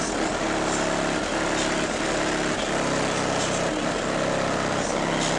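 A vehicle engine running loud and close, revved up and down over and over, its pitch rising and falling every second or two.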